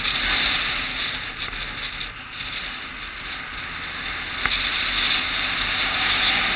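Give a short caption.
Steady rush of wind over an action camera's microphone while riding along a road, mixed with passing car traffic.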